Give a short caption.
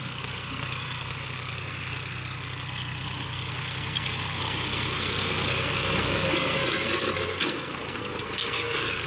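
John Deere 5050D tractor's three-cylinder diesel engine running steadily under load while pulling a disc harrow through loose soil, growing louder as the tractor comes close.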